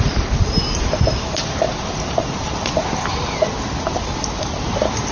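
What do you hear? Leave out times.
Small wood campfire crackling, with scattered sharp pops among many small ticks. Brief high bird chirps come through faintly now and then.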